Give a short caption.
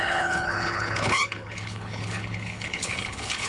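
Rhode Island chickens calling.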